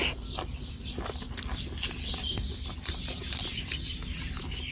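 Birds chirping and twittering throughout, mixed with a few sharp smacking clicks from people eating curry and rice with their hands.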